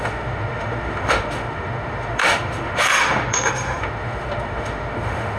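Sharp cracks of gunfire at an indoor range, the loudest about two and a half seconds in and echoing briefly, followed by a light metallic clinking and ringing, typical of a spent brass casing bouncing on a concrete floor.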